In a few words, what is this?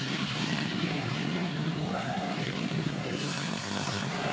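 dirt bike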